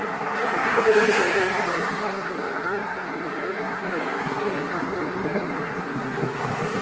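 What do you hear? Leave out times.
Road traffic: cars driving past on a multi-lane road.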